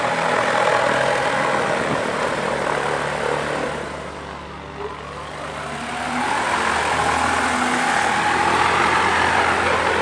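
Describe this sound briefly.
Pipistrel Alpha Electro's electric motor and propeller running as the aircraft taxis.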